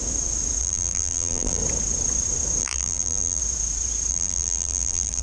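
A steady, high-pitched insect chorus singing without a break, with one sharp click about two and a half seconds in.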